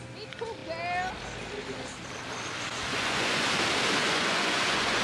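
Shallow sea water washing and lapping at the shoreline: a steady rushing that swells louder over the second half. People's voices call out briefly at the start and again near the end.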